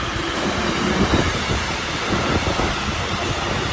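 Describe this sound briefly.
Electric-hauled container freight train passing close by on the station track.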